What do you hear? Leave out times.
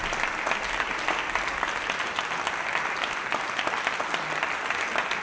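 Audience applause: many hands clapping steadily and densely, with no break.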